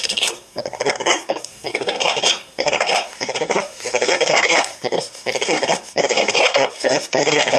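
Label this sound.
spider monkey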